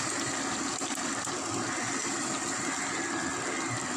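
A ladle stirring a simmering egg curry in a pan, over a steady hiss, with three sharp clicks of the ladle against the pan about a second in.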